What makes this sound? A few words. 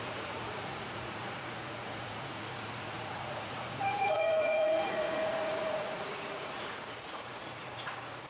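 elevator chime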